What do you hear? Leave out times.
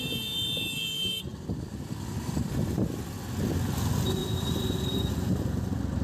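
Engine and road noise from riding in a vehicle through city traffic, with vehicle horns honking over it.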